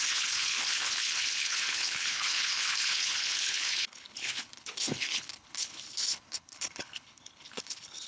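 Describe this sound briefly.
Food sizzling in oil in a frying pan over campfire embers.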